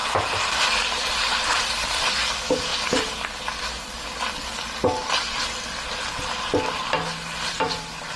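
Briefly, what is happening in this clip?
Diced beef and sliced onion sizzling in a nonstick pan while being stirred with a wooden spatula.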